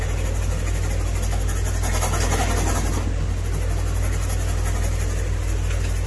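A soft 9B graphite pencil shading on sketchbook paper: a faint, steady scratching of the lead across the page as dark values are laid in.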